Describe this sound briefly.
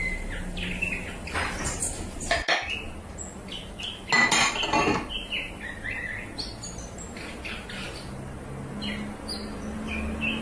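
Metal utensil clinking and scraping against a stainless steel saucepan as onions and potatoes are fried. It comes as a run of short knocks.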